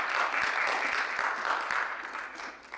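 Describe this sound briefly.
Audience applauding.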